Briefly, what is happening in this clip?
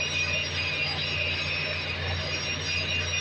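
Electric grinders grinding metal on a cracked exhaust valve housing, a continuous high screeching whine that wavers as the discs bite, over a steady low hum of engine-room machinery.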